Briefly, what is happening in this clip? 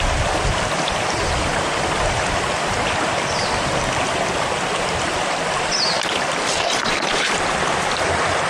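Shallow stream flowing steadily over rocks and cobbles.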